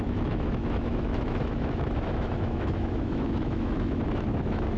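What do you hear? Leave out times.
Side-by-side UTV driving with its engine running steadily, heavy wind buffeting the microphone.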